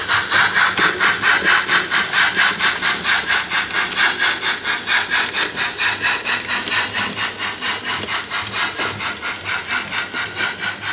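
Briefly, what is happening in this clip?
H0-scale model G 4/5 steam locomotive running with its sound decoder playing steam exhaust chuffs and hiss through its small speaker, a fast even beat. It grows fainter as the train moves away.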